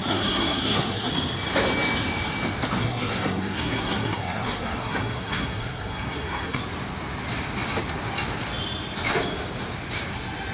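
Freight train wagons rolling on the rails: a steady rumble of wheels with many short, high-pitched squeals and scattered clicks, easing off slightly as the train's tail moves away.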